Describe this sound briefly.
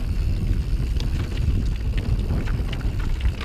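Santa Cruz Nomad carbon mountain bike riding fast down a dirt singletrack: a constant low wind rumble on the microphone over tyre noise, with frequent rattles and clicks from the bike over bumps.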